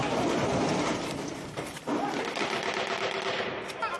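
Small-arms gunfire in a street firefight: a dense wash of noise in the first half, then from about halfway a rapid run of sharp cracks, several a second.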